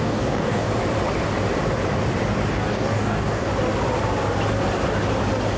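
Steady low drone of a passenger ferry's engine, heard from the open deck, with a rushing hiss of wind and water over it.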